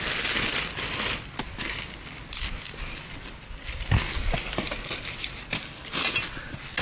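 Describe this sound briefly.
Dry grass and leaves rustling and crackling, with scattered sharp snaps and clicks, as freshly dug arrowroot tubers and their roots are handled and pulled.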